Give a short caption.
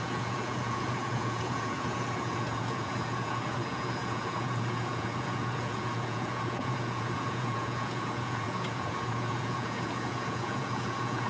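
Tocino simmering in water in a stainless steel pan, a steady bubbling hiss over a low hum.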